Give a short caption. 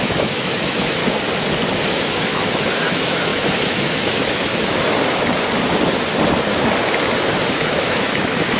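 Heavy surf breaking continuously in strong wind.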